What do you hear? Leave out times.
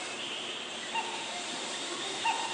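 Keihan 6000-series electric train pulling into a station platform.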